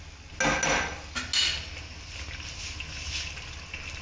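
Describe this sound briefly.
A spatula stirring and scraping chopped onions and whole spices frying in a pot.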